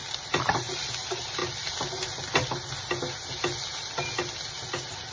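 Onion and ginger-garlic paste frying in butter in a steel pan: a steady sizzle, with irregular taps and scrapes of a wooden spatula stirring against the pan.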